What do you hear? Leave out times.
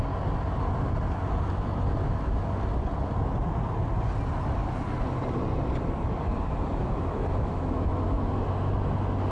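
Honda Click 125i scooter engine running steadily at cruising speed.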